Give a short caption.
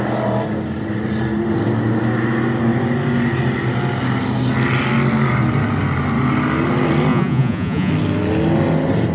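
Hot Mod dirt-track race cars' engines running hard around the oval.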